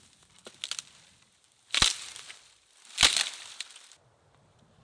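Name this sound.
branches breaking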